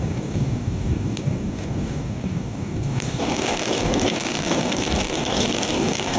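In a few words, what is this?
campfire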